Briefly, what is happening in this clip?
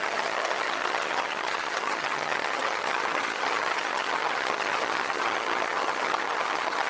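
A large audience applauding steadily: a dense, even patter of many hands clapping.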